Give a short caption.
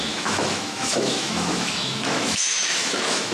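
Wooden Jenga blocks knocking as they are handled and stacked into a tower on a glass tabletop: a series of irregular sharp clacks.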